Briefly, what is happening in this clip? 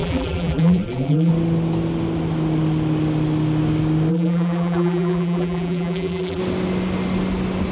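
Pickup truck engine revving while towing a boat through sand and shallow surf.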